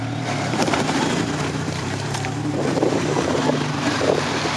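A Mitsubishi Pajero's diesel engine running under load as the off-road trial truck crawls along, its revs shifting up and down a little, with a few knocks and rattles over a rough background noise.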